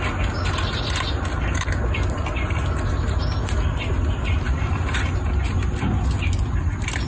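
Steady outdoor background hum with scattered short clicks and brief high chirps throughout.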